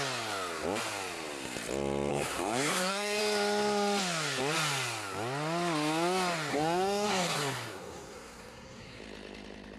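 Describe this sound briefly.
Chainsaw cutting brush and a small tree, the engine revving up and falling back again and again as the throttle is worked, in quick blips and several longer revs into the wood.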